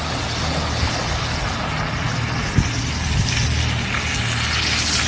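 Bicycle riding through shallow flood water toward the microphone, its tyres hissing and splashing, growing louder in the second half over a steady low rumble. A single sharp click a little under three seconds in.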